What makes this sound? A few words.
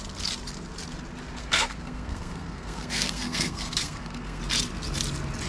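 climbing rope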